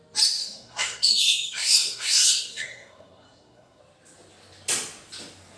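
Bali myna calling: a loud run of quick, sweeping high notes lasting about two and a half seconds, then a single short call about five seconds in.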